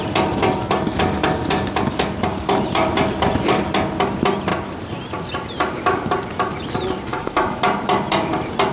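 A stick knocked repeatedly against a wooden gate, about three knocks a second. It is the signal the sheep have been trained to follow when they are moved.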